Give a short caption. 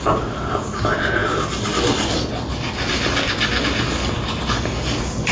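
Manual toothbrush scrubbing teeth with toothpaste, a steady scratchy brushing.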